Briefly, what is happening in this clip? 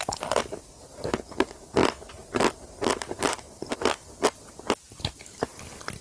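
Close-miked biting and crunching of hard white food chunks, with chewing in between.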